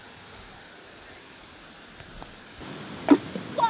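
Steady rush of a river and small waterfall, louder from about three seconds in. A child's voice briefly near the end.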